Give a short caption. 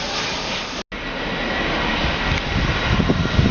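Airbus A320-family jet airliners on approach passing low, a steady jet engine roar with a faint high whine that drifts down in pitch.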